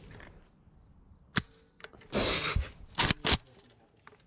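AK-47 being loaded by hand, its magazine and action handled. There is a single click, then a scraping of metal lasting about half a second, then two sharp metallic clacks in quick succession.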